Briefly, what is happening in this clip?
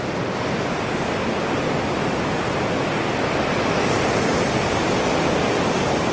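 Ocean surf breaking and washing up a sandy beach.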